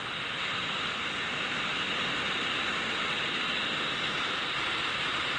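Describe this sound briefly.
Steady, loud rushing noise of flight high above the ground.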